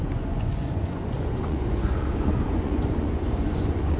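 Tractor-trailer's diesel engine running steadily at low speed as the rig manoeuvres into a parking space.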